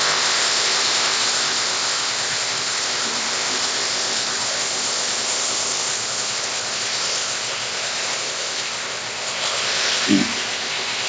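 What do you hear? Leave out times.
Heavy rain pouring down on a paved street and sidewalk, a steady dense hiss.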